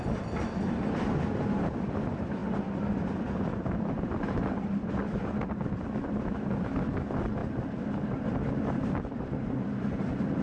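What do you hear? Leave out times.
Tram running on its rails, heard from inside the car: a steady rumble with a low hum and scattered clacks from the wheels.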